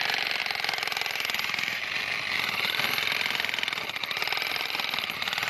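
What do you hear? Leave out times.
Corded electric demolition hammer running continuously, its chisel bit pounding into hard rocky ground. A very fast hammering rattle with a motor whine, easing off briefly a couple of times.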